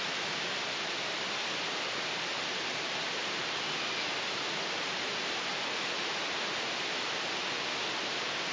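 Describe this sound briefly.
Waterfall cascading over rocks: a steady, unbroken rush of falling water.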